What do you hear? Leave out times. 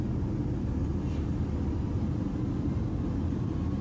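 Steady engine and airflow noise inside the passenger cabin of a Boeing 757-200 during its descent toward landing.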